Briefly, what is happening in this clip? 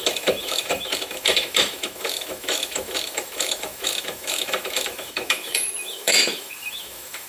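Socket ratchet clicking in short runs as the rear brake caliper's mounting bolts are undone.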